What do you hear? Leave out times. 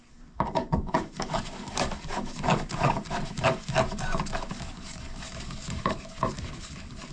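Hand tools working on a bathroom wall outlet: a screwdriver backing out screws, with plastic and metal clicks, taps and scraping as a heat-damaged duplex receptacle is worked loose and pulled from its box.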